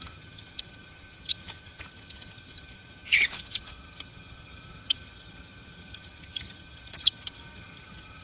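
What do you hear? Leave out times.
Scattered small clicks, ticks and scrapes of hands working on an Avid SC48 mixing console's faders and their wiring connectors.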